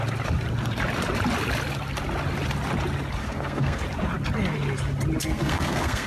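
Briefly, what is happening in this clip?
A boat's motor running with a low, steady hum, with water noise and a few short knocks on the hull or deck.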